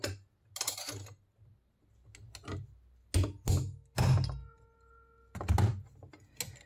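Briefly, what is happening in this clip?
Hand tools working on the steel spindle parts of an old bench drill press: a long series of sharp metallic knocks and clinks with short pauses between them, a few ringing briefly.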